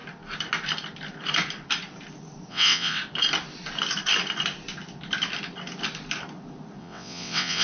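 Scattered light metallic clicks and taps, unevenly spaced, of door-knob hardware being worked by hand: the knob and its two mounting screws being fished around for the threaded posts by feel.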